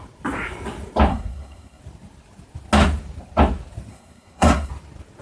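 Doors of a felt-covered wall cabinet being opened and shut by hand: a series of sharp knocks, about five, the loudest about three and four and a half seconds in.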